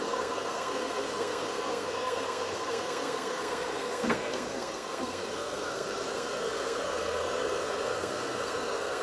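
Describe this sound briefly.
Handheld hair dryer running steadily, blowing across wet acrylic paint. Two brief clicks are heard.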